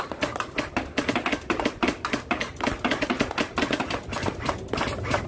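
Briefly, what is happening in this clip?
Battery-powered Jinming M4A1 gel blaster firing a rapid string of shots, a fast even run of sharp clacks from its gearbox.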